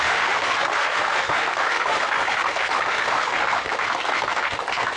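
Audience applauding: many people clapping together in a dense, steady stream of claps.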